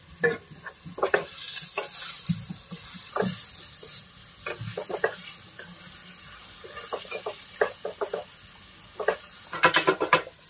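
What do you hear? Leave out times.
Spatula scraping and tapping in a frying pan as boiled eggs are stirred through a sizzling masala, with irregular clicks throughout.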